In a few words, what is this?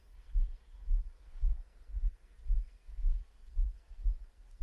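footsteps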